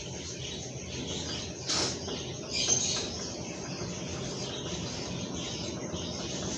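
Tomato masala sizzling and crackling as it fries in oil in a pot, while a metal spoon stirs and scrapes against the pot, with a sharp knock about two seconds in and a louder scrape about a second later.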